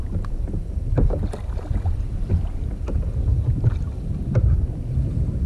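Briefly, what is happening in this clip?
Wind buffeting the microphone of a fishing kayak at sea, with water slapping the hull and scattered knocks and clicks of fishing gear.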